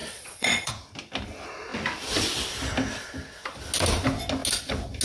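Ratchet wrench and socket clinking on a bolt of the scooter's belt-drive side: one sharp metallic clink about half a second in, then a quick run of clicks and knocks near the end as the wrench is worked.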